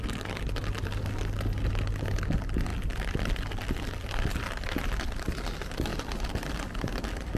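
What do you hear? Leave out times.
Footsteps of someone walking in light rain, faint scattered ticks over a steady low rumble on a small camera's microphone.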